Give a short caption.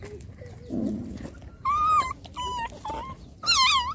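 Puppies play-fighting and vocalizing.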